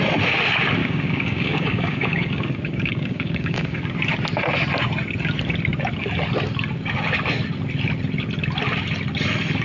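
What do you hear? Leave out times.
Water splashing and sloshing as a man wades chest-deep and gropes by hand among water hyacinth.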